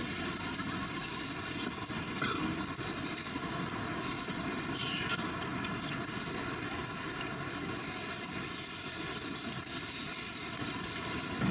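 Beef steaks sizzling on a wire-mesh grill over hot charcoal, a steady hiss, with a few sharp clicks about two seconds in as the meat is handled.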